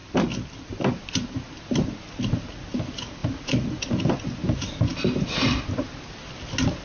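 LG WD-14370FD front-loading washing machine in demo mode, its drum turning slowly in the distribute phase before a spin. Faint, irregular soft knocks and clicks, two or three a second.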